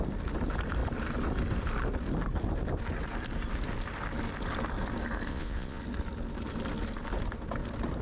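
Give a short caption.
Scott Ransom 910 mountain bike descending a dirt trail: wind buffeting the action-camera microphone over the steady rolling of tyres, with many small clicks and rattles from the bike throughout.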